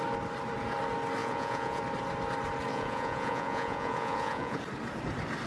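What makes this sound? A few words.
train horn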